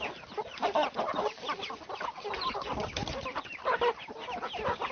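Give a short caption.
Chickens clucking: a hen's short runs of clucks stand out a few times over a steady scatter of short high chirps.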